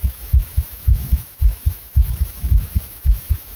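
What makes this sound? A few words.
heartbeat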